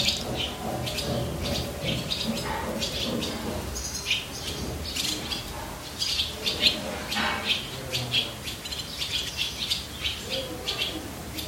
Soundscapes > Nature
Corfu - Swifts, Distant Noise
Field-recording made in Corfu on an iPhone SE in the summer of 2025.